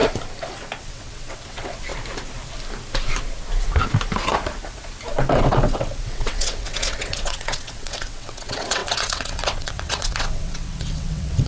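Gloved hands handling a 2023 Topps Inception hobby box and its foil-wrapped card pack. A few scrapes and taps come first, then a stretch of crinkling foil wrapper in the second half.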